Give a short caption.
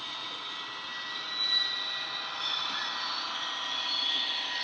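ESU LokSound 5 sound decoder playing a Vossloh G2000 diesel engine sound through a single small iPhone speaker in an HO-scale Mehano G2000 model locomotive, running steadily with the train under way. The engine note swells a little now and then.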